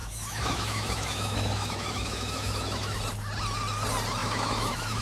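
Electric motor and drivetrain of an FTX Ravine RC rock crawler whining under load as it tries to climb a log, the pitch wavering with the throttle. The whine starts about half a second in and briefly drops out around the middle. Tyres spin in the stream and throw up water.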